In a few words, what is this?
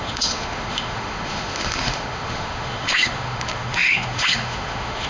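starling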